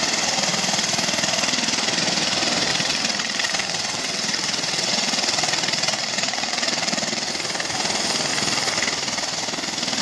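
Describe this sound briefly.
Helicopters running on the ground with their rotors turning, a loud steady engine and rotor noise.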